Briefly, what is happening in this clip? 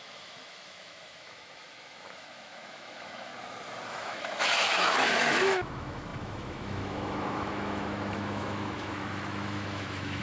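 A steady rush of noise that builds.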